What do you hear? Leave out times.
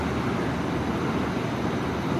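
Steady low rumble of an inland motor cargo ship's engine as the ship passes along the river.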